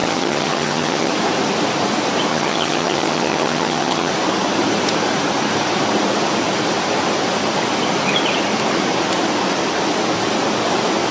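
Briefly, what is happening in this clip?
Steady, even rush of a forest stream running over rocks.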